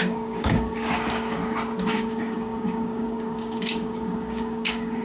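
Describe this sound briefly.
Scattered small clicks and taps from hands handling a 3D-printed plastic assembly and a metal precision screwdriver while driving a screw.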